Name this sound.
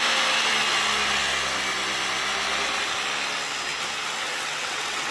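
disc grinder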